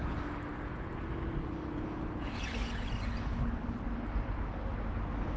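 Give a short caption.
Road traffic crossing a bridge: a steady rumble of car engines and tyres.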